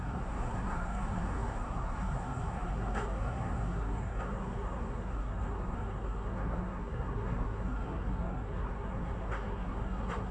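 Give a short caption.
Steady drone of heavy mining machinery at work: the diesel engines of a Hitachi 2600 mining excavator and a large haul dump truck running together, with a whining tone that drifts slightly in pitch.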